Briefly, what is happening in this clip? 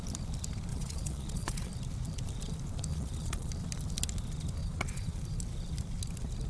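Fire crackling: many sharp, irregular pops and snaps over a steady low rush of burning.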